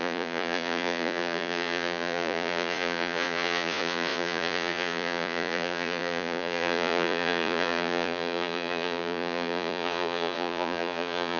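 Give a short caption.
Diesel freight locomotive horn sounding two blasts for a grade crossing.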